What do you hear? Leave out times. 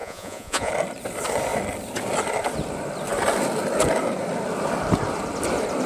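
Longboard wheels rolling over rough asphalt: a steady, gritty rumble.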